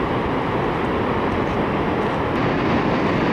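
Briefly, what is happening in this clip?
Waterfall roaring.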